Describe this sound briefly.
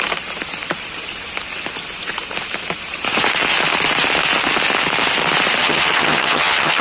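Steady rain falling on water and leaves, an even hiss of many drops.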